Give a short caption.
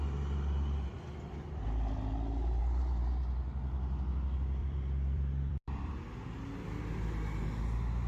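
Semi-truck diesel engines rumbling as the trucks pull through an intersection.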